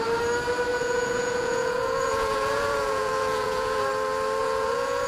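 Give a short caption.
Motors and propellers of a multirotor drone in flight, heard from its onboard camera.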